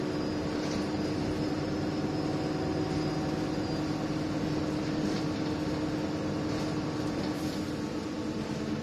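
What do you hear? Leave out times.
Inside an Alexander Dennis Enviro 300 single-deck bus under way: a steady engine and drivetrain hum with a faint high whine.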